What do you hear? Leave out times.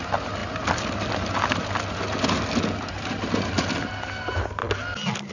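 Indistinct voices talking in the background, over the whir of the small electric motors and gearboxes of radio-controlled scale semi trucks pulling heavy trailers.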